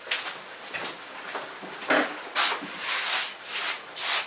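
A sharp knock or click about two seconds in, then soft rustling and shuffling as a person walks into the room.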